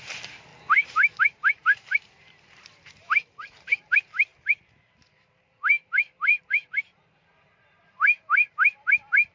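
A person whistling to call a lost pet budgie back: five runs of quick, rising whistle notes, five or six notes to a run, with short pauses between runs.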